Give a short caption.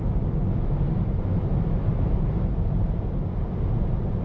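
Scania P410 truck running at road speed, heard from inside the cab: a steady low engine and road rumble.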